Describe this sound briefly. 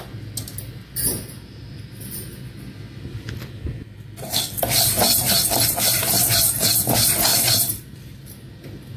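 Split moong dal being dry-roasted and stirred with a wooden spatula in a metal kadai.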